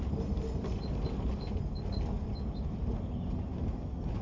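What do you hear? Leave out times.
Hong Kong Tramways double-decker electric trams running on street track among road traffic, a steady low rumble throughout.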